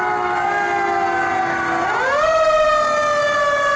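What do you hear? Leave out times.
Several fire engine sirens sound at once in a loud, overlapping wail.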